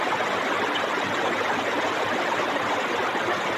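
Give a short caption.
Steady, even hiss of room noise with a few faint clicks.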